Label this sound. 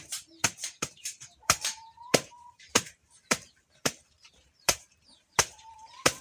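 machete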